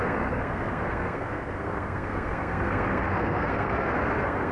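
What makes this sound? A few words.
ship engine room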